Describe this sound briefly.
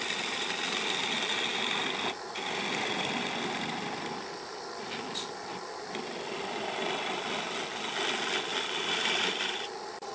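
A gouge cutting the face of a spinning wooden platter on a small benchtop wood lathe.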